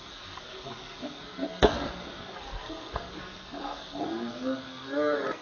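A volleyball struck hard by hand, a sharp slap about one and a half seconds in, then a lighter hit over a second later. Players shout and call out near the end.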